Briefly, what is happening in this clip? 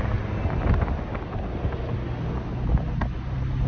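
Moving car's road noise with wind buffeting the microphone, full of short crackles over a low steady hum.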